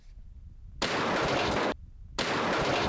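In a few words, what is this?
shotgun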